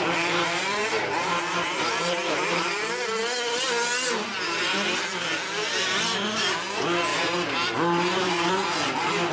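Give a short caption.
Several 1/5-scale gas RC trucks' small two-stroke engines buzzing at once, each revving up and down as they race, their pitches overlapping and crossing.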